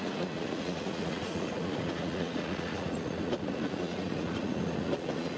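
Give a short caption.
Norfolk Southern intermodal freight train's empty flatcars rolling past close by: a steady, loud rumble and clatter of steel wheels on the rails that does not let up.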